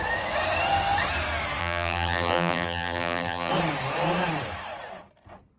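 Electric Traxxas Slash RC truck running flat out on a roller run table: its motor and drivetrain whine and its tyres spin on the bearing-mounted steel rollers, the pitch rising and falling repeatedly with the throttle. It winds down and fades out about four and a half seconds in.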